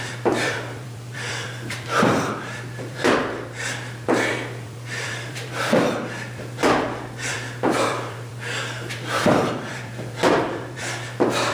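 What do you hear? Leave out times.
A person doing burpees on a concrete floor.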